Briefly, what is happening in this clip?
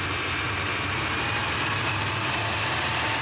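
Sanriku Railway diesel railcars pulling away under power: a deep diesel engine rumble with a faint rising whine above it as the train gathers speed.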